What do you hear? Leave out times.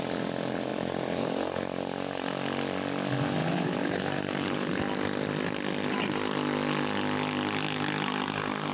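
Small longtail racing-boat (ketinting) engine running steadily at a nearly constant pitch.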